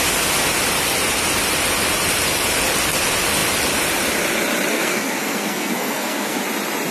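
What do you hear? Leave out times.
Fast-flowing floodwater rushing, a steady roar of water noise with no distinct events.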